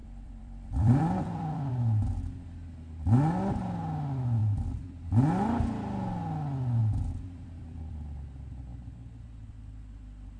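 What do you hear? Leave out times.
BMW F90 M5's 4.4-litre twin-turbo V8 revving through an Eisenmann stainless steel cat-back exhaust, first with its exhaust flaps closed: three quick throttle blips, each rising and falling in pitch.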